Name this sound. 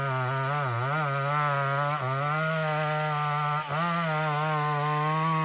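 chainsaw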